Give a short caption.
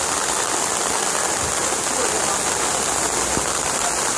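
Steady rain falling on floodwater and wet ground.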